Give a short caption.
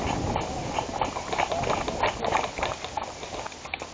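Rapid bursts of shots from airsoft or paintball guns, sharp snapping clicks in quick succession.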